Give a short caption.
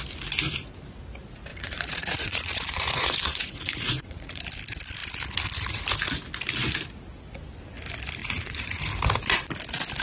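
A craft-knife blade cutting through a bar of dry soap scored into small cubes, the cubes crunching and crumbling off as it goes.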